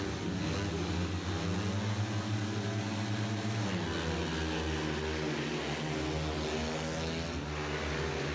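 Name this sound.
speedway motorcycle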